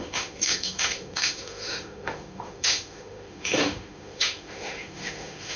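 A person eating crab meat: irregular chewing and sucking mouth smacks, a dozen or so short sharp clicks spread over the few seconds.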